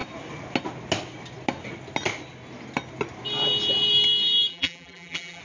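Cleaver chopping beef on a wooden stump chopping block, with sharp knocks every half second or so. About three and a half seconds in, a shrill steady buzzing tone sounds for just over a second, louder than the chops.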